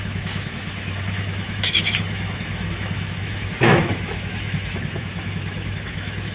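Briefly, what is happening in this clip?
A steady low engine drone.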